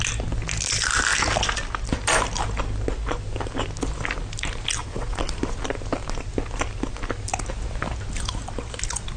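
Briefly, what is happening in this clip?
Close-miked mouth sounds of someone eating balut (boiled fertilised duck egg) from a spoon.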